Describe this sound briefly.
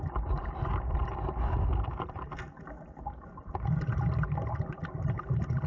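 Underwater breathing through a dive regulator.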